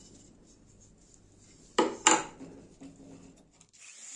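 Two sharp clinks about one and a half seconds in, then near the end a Dremel 3000 rotary tool's motor starting up, its whine rising in pitch as it spins up to speed.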